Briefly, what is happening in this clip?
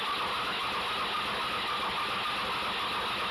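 Junkyard Chevrolet Corvair air-cooled flat-six engine running steadily, with a steady high whine over the engine noise.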